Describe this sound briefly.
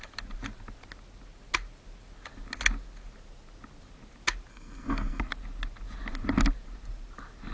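Snow crunching close to the microphone as someone moves through deep snow, with scattered sharp clicks at irregular intervals.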